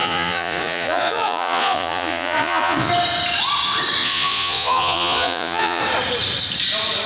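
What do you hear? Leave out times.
Live sound of an indoor basketball game: the ball bouncing on the court and players' voices, echoing in a large gym.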